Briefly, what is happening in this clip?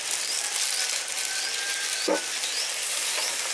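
Shrimp with a garlic, lemon-leaf and chili topping sizzling on a hot grill grate, loudest just after the topping goes on.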